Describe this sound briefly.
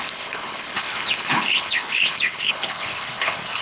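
Outdoor rural ambience: insects trilling steadily with high, even tones and birds chirping here and there. A few sharp knocks or clicks are scattered through it.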